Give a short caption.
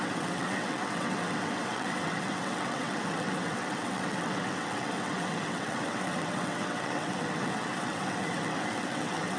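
Vehicle engine idling, heard from inside the cab: a steady hum.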